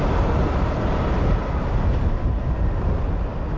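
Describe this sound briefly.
Scooter ride heard from the rider's camera.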